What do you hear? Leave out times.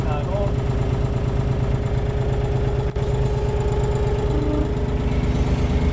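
Komatsu WA20-2E wheel loader's small three-cylinder diesel (1,200 cc, 22 ps) idling steadily, heard from inside the cab.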